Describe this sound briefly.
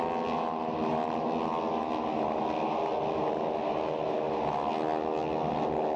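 Piston engines of a formation of propeller planes passing overhead, a steady many-toned drone.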